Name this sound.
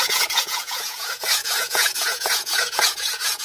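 knife sharpening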